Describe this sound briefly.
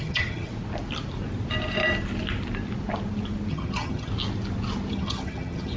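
Close-up chewing of crispy seasoned french fries: a run of sharp crunches and mouth clicks.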